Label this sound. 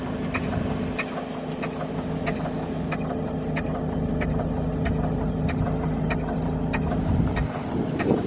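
pumpjack engine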